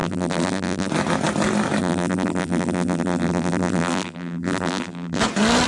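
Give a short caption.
Car engine revved hard through a loud exhaust.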